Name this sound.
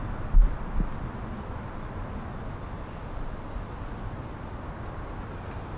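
room tone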